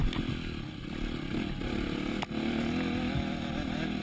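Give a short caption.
Yamaha dirt bike engine running under hard riding, its pitch rising and falling as the throttle is worked.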